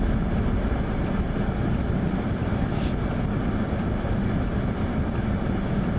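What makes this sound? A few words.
car interior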